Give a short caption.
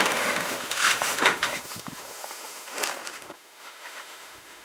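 Gear handled in a pickup truck bed: a plastic bag of water bottles and a backpack rustling as they are moved, with a few light knocks.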